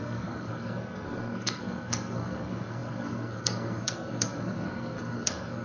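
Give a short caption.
Wet mouth clicks and lip smacks while tasting ice cream, about nine sharp clicks at irregular intervals.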